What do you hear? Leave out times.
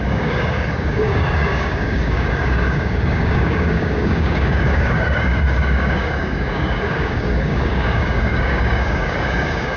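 Container freight train passing close by at speed: a steady loud rumble of wagons with the wheels clicking rhythmically over the rail joints, and a steady high-pitched tone over it.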